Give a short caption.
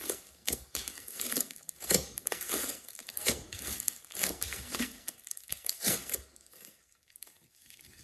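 Hands kneading, folding and stretching thick glossy slime mixed with clay and glitter: irregular sticky crackles and pops in clustered bursts as it is pressed and pulled apart, with brief pauses between handfuls.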